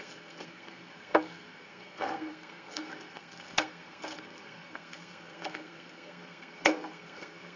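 Scattered clinks and knocks of glass and ice as a glass jar is set into a glass dish of ice water and a hair dryer is picked up; the sharpest knock comes about six and a half seconds in.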